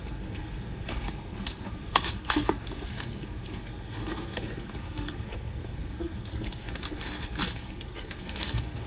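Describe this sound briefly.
Clear plastic bag and brown paper food wrapping crinkling and rustling in irregular small crackles as food is picked out of it by hand.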